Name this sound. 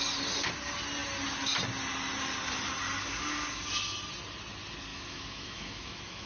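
machinery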